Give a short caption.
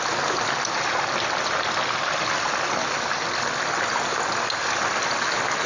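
Turmeric fish-head gravy simmering in a wok over a gas flame: a steady bubbling hiss with a few small scattered ticks.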